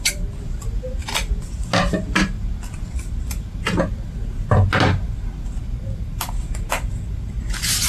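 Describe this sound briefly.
Paper ephemera being handled by hand: tags, old photographs and paper scraps rustling and sliding against each other and being set down on a tabletop. The sound is faint.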